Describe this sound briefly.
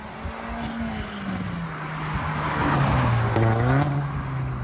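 Mercedes-AMG CLA 45's turbocharged four-cylinder engine, breathing through an Fi Exhaust valved cat-back with catless downpipe, approaching and driving past.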